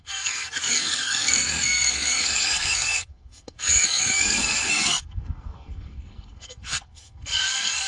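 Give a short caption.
Cordless drill with a paddle mixer stirring modified thinset mortar in a plastic bucket.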